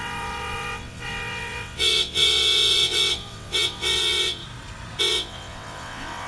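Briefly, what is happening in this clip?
Car horns honking in a rhythm of short toots and longer blasts.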